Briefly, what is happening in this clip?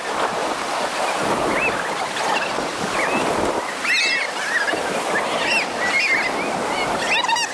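Whitewater rapids rushing around an inflatable raft, a steady loud wash of water.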